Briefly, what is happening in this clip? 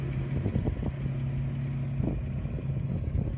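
2015 Jeep Wrangler Unlimited Rubicon's 3.6-litre V6 idling steadily.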